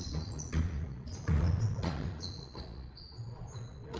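A basketball bouncing on a hardwood gym floor several times during pickup play, each bounce echoing around the hall. Sneakers squeak sharply and high-pitched on the boards in between.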